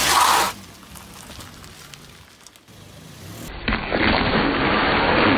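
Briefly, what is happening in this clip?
A car tyre slowly rolling over and crushing a series of objects, heard as four separate bursts of crunching and squashing.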